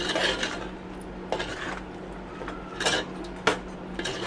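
Long steel spoon scraping and knocking against an aluminium cooking pot in a run of separate strokes, as mutton and tomato masala is stirred and fried.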